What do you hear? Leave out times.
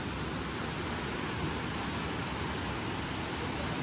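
A waterfall cascading over rocks and a swollen, fast river below it, running in high rainy-season flow: a loud, steady rush of water.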